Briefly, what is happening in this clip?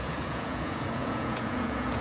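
Steady street traffic noise, with a vehicle passing close.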